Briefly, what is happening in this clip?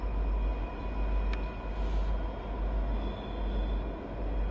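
Norfolk Southern freight train on a sharp mountain curve.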